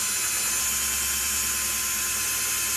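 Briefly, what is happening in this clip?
Cordless drill running with a screwdriver bit, driving a screw into a window air conditioner's side panel.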